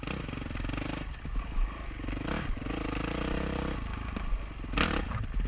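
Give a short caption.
Yamaha dirt bike engine, heard on board, pulling away and running along a rough forest trail, its revs rising and falling. Clattering and knocks from the bike run through it, with a couple of sharp clicks late on.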